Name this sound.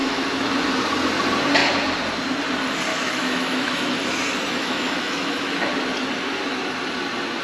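car engine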